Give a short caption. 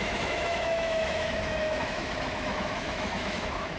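Two coupled South Western Railway Class 455 electric multiple units passing at speed: a steady rumble of wheels on the rails, with a whine that slowly drops in pitch as the train goes by.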